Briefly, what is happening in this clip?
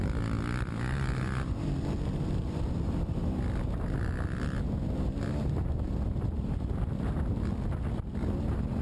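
Gas Gas dirt bike engine running while ridden along a trail, its note rising and falling with the throttle.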